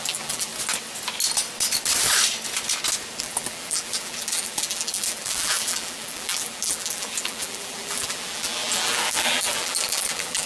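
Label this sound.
impact wrench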